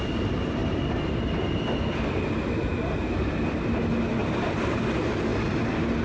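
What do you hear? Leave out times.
R160 subway train running along the station platform: a steady rumble of wheels on rails with held motor whine tones that step in pitch a few times.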